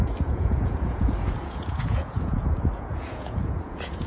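Footsteps on a wet asphalt road, a run of irregular low thuds mixed with rumble from a handheld phone being carried along.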